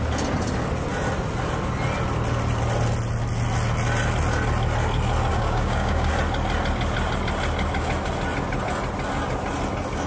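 Engine of a small river ferry running steadily under way, a continuous low hum heard from on board.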